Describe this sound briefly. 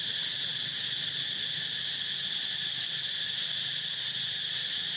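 A loud, steady chorus of insects: a continuous high-pitched drone that holds unchanged throughout.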